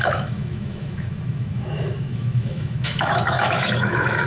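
Bermuda grass juice poured from a glass bowl into drinking glasses: a short splash just after the start, then a second pour about three seconds in that runs for about a second and a half. A faint steady low hum lies underneath.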